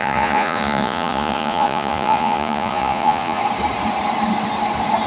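Indian Railways electric locomotive running close by: a steady hum with a constant whine over an uneven low rumble.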